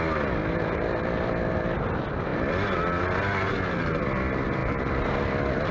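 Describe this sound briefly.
Suzuki Shogun's single-cylinder two-stroke engine heard on board while riding a dirt track, its pitch rising and falling repeatedly as the throttle is opened and closed.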